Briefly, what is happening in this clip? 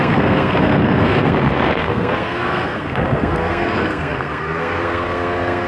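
Snowmobile engine revving up and down as it is ridden through deep powder snow, its pitch rising and falling with the throttle.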